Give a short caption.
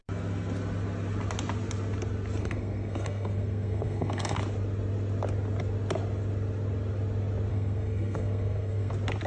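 A cat rummaging in a kitchen cupboard: scattered light clicks and rustles of jars and packets over a steady low hum.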